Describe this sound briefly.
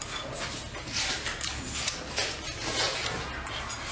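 Chopsticks clicking and scraping against a ceramic bowl as fried rice is scooped up, many small irregular taps, with close-up chewing.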